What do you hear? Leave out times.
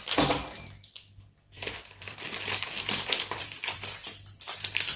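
Pink plastic wrapper of an L.O.L. Surprise doll crinkling as it is pulled and torn open to free the doll, in several spells with brief pauses.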